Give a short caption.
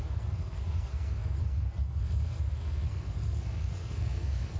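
Distant rumble of the Falcon Heavy rocket's 27 Merlin engines during ascent: a steady, deep, low rumble.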